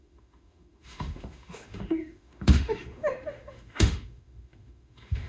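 Sharp thumps and scuffles on a hardwood floor as a cat and a large dog play-fight, the loudest a little under two and a half seconds in and again about three and a half seconds in, with short vocal sounds in between.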